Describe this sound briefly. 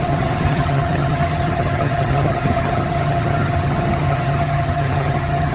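Suzuki Grand Vitara SUV driving along a gravel track, heard from a camera on its roof: a steady low engine hum and tyre noise.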